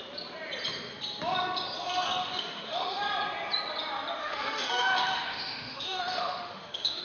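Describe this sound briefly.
Basketball bouncing on a hardwood gym floor during live play, with players' voices calling out, echoing in a large gym.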